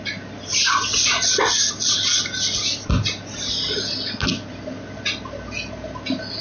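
Handling noise close to the microphone: a scratchy rubbing and rustling for about two seconds, then two sharp knocks about a second apart.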